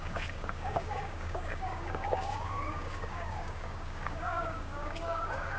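Small-town street ambience: distant voices talking on and off over a steady low hum, with scattered sharp clicks and knocks.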